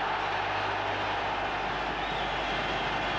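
Stadium crowd cheering after a football goal, a steady wash of noise with no break in it.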